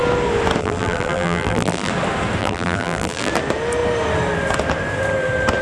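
Aerial fireworks display: rapid sharp bangs and crackling of bursting shells over a continuous rumble, with a few long whistling tones that slide slightly down in pitch.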